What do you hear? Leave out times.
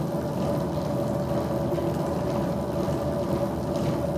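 Two small electric motors on a 7¼-inch gauge ride-on locomotive chassis running, driving the axles through roller chains and sprockets with a steady whine.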